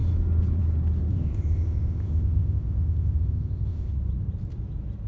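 Low, steady engine and road rumble of a BMW X6 M with its twin-turbo V8, heard from inside the cabin while driving; it eases a little near the end as the car slows for a stop sign.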